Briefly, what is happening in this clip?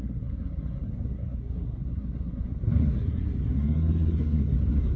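Harley-Davidson Electra Glide's Milwaukee-Eight V-twin running at low speed as the motorcycle rolls along slowly.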